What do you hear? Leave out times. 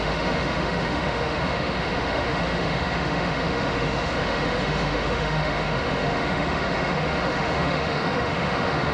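Airbus A319 airliner's turbofan engines at idle as it taxis onto its stand: a steady whine made of several fixed tones over a low rumble.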